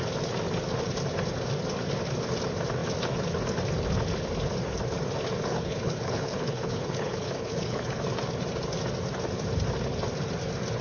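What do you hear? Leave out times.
Heavy thunderstorm rain falling steadily, a dense even hiss.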